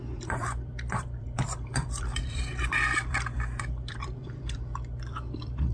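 Metal spoon clinking and scraping against a stainless steel bowl while scooping up curry rice: about five sharp clinks in the first two seconds, then a longer scrape. Softer small clicks and chewing follow.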